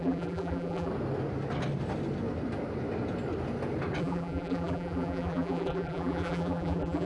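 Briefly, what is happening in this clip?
Taipingshan Bong Bong train, a small diesel narrow-gauge forest train, running steadily along the track, heard from aboard a carriage: a continuous rumble of motor and wheels with scattered clacks from the rails.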